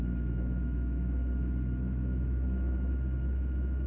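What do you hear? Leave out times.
Jet airliner cabin noise.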